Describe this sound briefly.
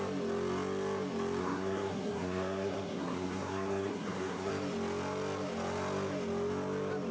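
Truck engine held at high revs through a burnout, with the drive tyres spinning on the pavement. It runs loud and steady.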